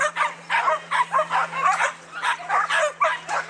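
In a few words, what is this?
dog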